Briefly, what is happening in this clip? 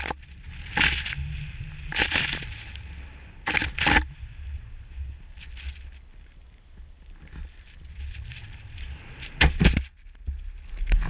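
Snowboard riding through deep powder snow: a continuous hiss of the board in the snow, with several louder swooshes of spraying snow as it turns, over a steady low rumble of wind on the microphone.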